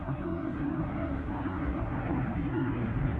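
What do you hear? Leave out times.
Jet airliner engines spooling up to takeoff power.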